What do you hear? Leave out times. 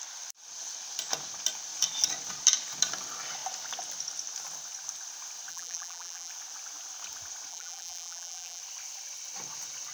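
Banana slices deep-frying in hot oil in an aluminium pot: a steady sizzle with bursts of crackling at times.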